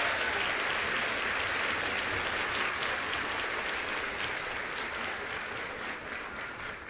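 A crowd of guests applauding, a dense steady clapping that gradually fades away over the last few seconds.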